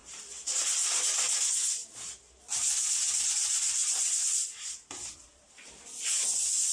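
Sandpaper rubbed over the MDF speaker cabinet in quick back-and-forth strokes, in three spells with short pauses between: sanding the wood ahead of its polish and lacquer finish.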